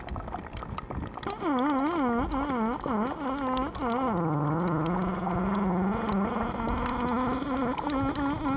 Povojné, Horný Tisovník, Slovensko - Minerálny prameň
Underwater recording of "Horny Tisovnik" mineral spring.